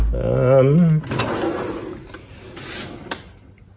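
Steel tool chest drawers being worked: one shuts with a heavy thud at the start, then another slides on its runners with a brief metallic ring and a couple of light clicks.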